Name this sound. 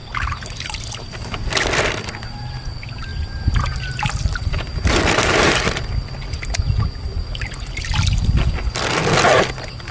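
water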